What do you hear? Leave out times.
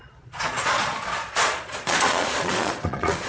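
Thin aluminium sheet being handled: it crackles, flexes and clatters against its steel frame and the tile floor in a run of irregular bursts, with a few sharp clicks before.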